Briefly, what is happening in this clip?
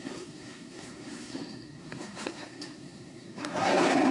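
Scattered knocks and clunks, as of objects being handled and set down.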